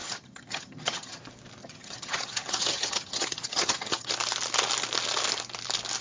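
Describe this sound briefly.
Clear plastic packaging crinkling as it is handled and opened.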